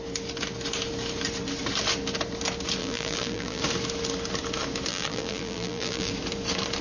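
Plastic zip-lock bag crinkling as it is handled and pressed shut by hand, with a tissue-paper packet inside: irregular crackles and rustles that stop about six and a half seconds in.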